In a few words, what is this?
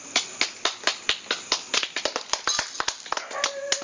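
clicks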